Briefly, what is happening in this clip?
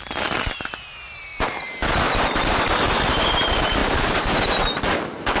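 A Heksenkring firework going off. First several whistles sound together, falling in pitch.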